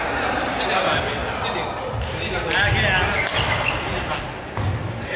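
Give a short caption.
Badminton doubles rally on a wooden sports-hall floor.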